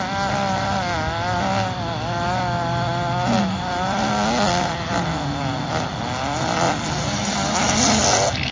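A dog vocalizing in one long, continuous sound whose pitch wavers up and down, cutting off suddenly near the end.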